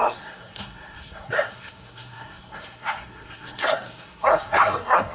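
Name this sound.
dog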